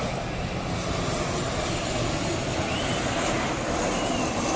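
Jet noise from a Boeing 737 airliner's twin engines as it flies low on final approach to land, a steady rushing sound.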